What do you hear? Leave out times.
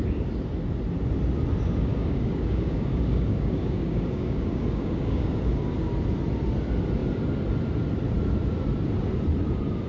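Steady rumble of an R179 subway car's wheels and running gear, heard from inside the car as the train runs slowly along a station platform.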